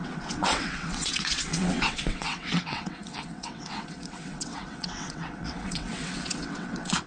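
Small Pomeranian dogs making excited dog noises while begging for treats, over a busy run of short taps and scuffles, with sharper hits about half a second in and near the end.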